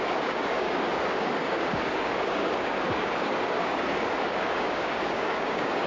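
Fast river rapids rushing over rocks: a steady, even wash of white water.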